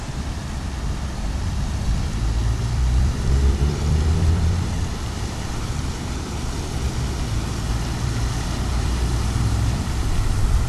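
City road traffic: the low engine rumble of passing vehicles, swelling about three and a half seconds in and again near the end.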